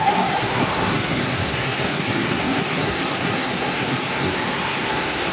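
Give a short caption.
Waterfall pouring onto rock in a steady, dense rush of water.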